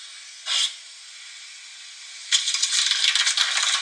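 A crinkly foil sheet being peeled off the top of a cake. There is a brief rustle about a second in, then continuous crinkling and crackling from a little past halfway.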